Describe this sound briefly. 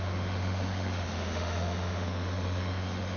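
Cummins 210 hp marine diesel in a Shamrock 26 boat running at speed.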